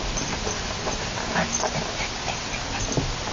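A small dog rolling and rooting about on carpet with a paper tissue: faint, scattered rustles, scuffs and snuffles.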